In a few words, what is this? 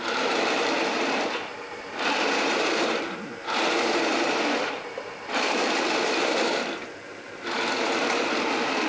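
RC tank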